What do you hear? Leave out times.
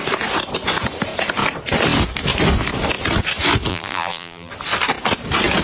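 Plastic packaging crinkling and rustling as packs of disposable bath towels are handled and set on a shelf.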